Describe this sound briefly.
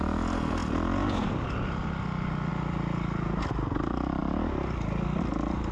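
Kawasaki KX450 four-stroke single-cylinder dirt bike engine being ridden, revving up and easing off again and again with the throttle.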